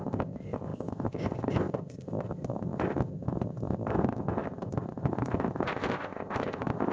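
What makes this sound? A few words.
wind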